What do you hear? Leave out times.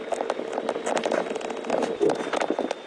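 Apple Pencil's plastic tip tapping and clicking on an iPad's glass screen during handwriting, in quick irregular taps over a faint steady hum.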